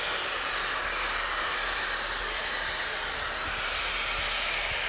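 Southern Railway King Arthur class steam locomotive No. 30777 'Sir Lamiel' blowing off steam through its safety valves: a loud, steady hiss.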